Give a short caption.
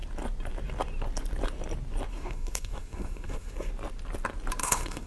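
Close-miked chewing and crunching of marinated prawns, with crackling of the shells as they are pulled apart by hand. Sharp cracks come at irregular moments, several of them in quick clusters.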